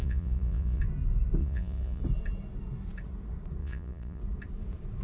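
Steady low road and tyre rumble inside a Tesla Model 3's cabin, with a faint tick about every three-quarters of a second from the turn signal as the car turns.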